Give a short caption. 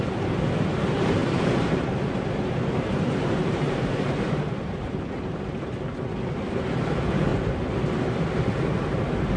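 Heavy rain falling steadily, a dense hiss that eases slightly a couple of times.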